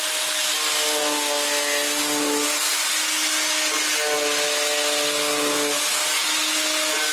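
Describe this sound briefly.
Corded angle grinder running steadily while it shaves the weathered surface off an old wooden board. The motor's pitch steps up and down as the tool is worked along the wood.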